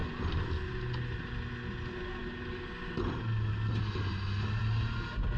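Rear-loader garbage truck running at the curb: a steady engine hum with a higher whine over it, and two sharp bangs, one a little past halfway and one near the end.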